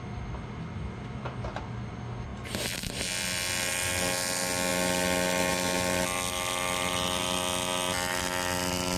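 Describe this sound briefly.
AC TIG welding arc buzzing steadily while aluminium is welded.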